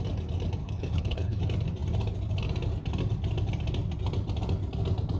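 A car engine running loudly with a rough, rapidly pulsing rumble, fairly steady throughout.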